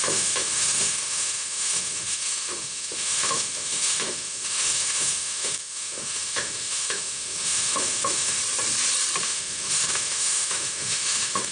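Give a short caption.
Chopped onion hitting hot olive oil in a stainless steel pot.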